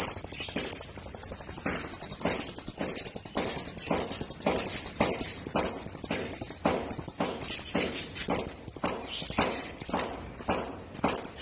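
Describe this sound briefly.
Caged velvet-fronted nuthatch singing continuously.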